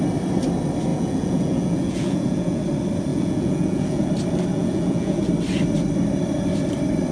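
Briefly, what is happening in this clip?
Steady low roar.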